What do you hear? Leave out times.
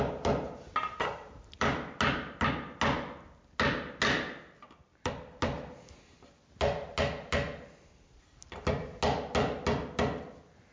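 Mallet blows on a sheet-metal stake pocket resting on a wooden stump, as the piece is bent into shape. Sharp strikes, each with a brief metallic ring, come in quick runs of several blows separated by short pauses.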